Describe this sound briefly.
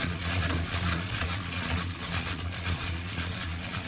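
Home-built magnet-assisted engine rig running: its roller chains, sprockets and spinning shafts with a weight-plate flywheel make a steady, fast mechanical clatter over a low hum.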